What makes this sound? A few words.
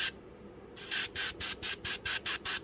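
airbrush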